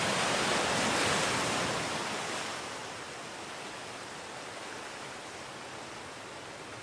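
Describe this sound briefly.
Steady rushing wash of lake waves.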